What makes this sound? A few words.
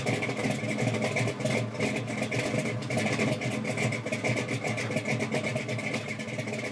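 car engine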